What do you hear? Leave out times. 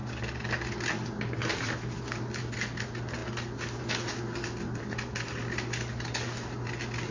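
Scissors cutting paper: a steady run of small, crisp snips as the blades work around a curve, with a few louder snips, over a low steady hum.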